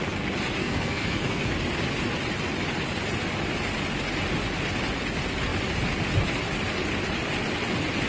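Steady noise of heavy rain on a moving van, mixed with tyres hissing on a wet road. A little before the end the higher hiss drops away suddenly.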